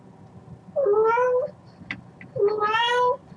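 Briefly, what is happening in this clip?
Kitten meowing.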